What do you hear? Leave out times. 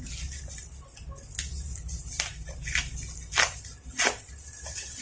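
Plastic mailer pouch and bubble wrap torn open and crinkled by hand: a run of sharp crackles and rustles. A chicken clucks a few times in the background.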